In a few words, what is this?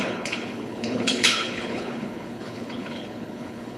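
cable machine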